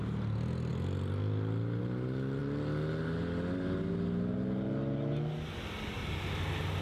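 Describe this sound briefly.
Modified BMW performance cars accelerating hard past the roadside one after another, their engines revving up and dropping back through gear changes.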